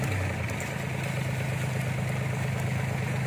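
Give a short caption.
Engine of a loaded rice-hauling machine idling steadily.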